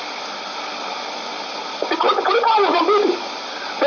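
Shortwave AM broadcast on a Sony ICF-2001D receiver: steady reception hiss with faint steady tones in a gap in the talk, then a voice speaking through the radio for about a second, halfway in.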